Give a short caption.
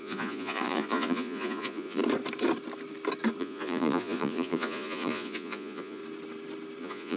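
Irregular clicks, knocks and rustles of hands working a bench belt-and-disc sander to change its belt, ending with the abrasive sanding belt being pulled off the rollers. A faint steady hum runs underneath.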